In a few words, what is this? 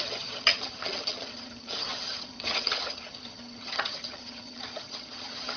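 foil packet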